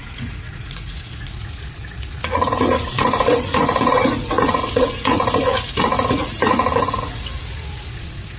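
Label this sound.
frying butter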